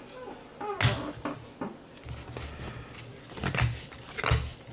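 Trading cards being flipped through by hand: a short, sharp card snap as each card is slid off the stack, four times, the last three in quick succession.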